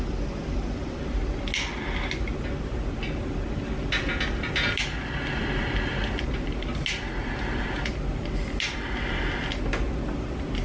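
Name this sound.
torch lighter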